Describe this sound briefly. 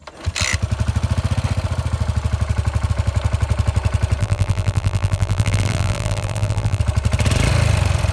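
A 2016 Yamaha SR400's air-cooled single-cylinder engine being kick-started: a few knocks of the kick starter.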